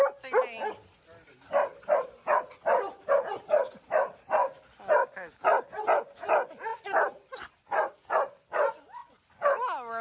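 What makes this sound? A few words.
dog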